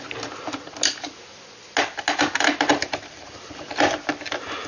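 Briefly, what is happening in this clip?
Plastic parts of a Xiaomi Mijia robot vacuum being handled during disassembly: irregular clicks, taps and rattles of the plastic sensor cover and shell.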